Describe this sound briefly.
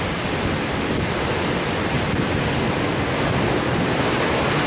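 Ocean surf washing and foaming over a flat rock shelf between boulders: a steady rush of water that swells louder now and then as waves surge in.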